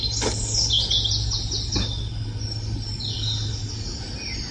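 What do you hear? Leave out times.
Small songbirds chirping and trilling in a steady stream of calls, played from a garden-bird video through laptop speakers.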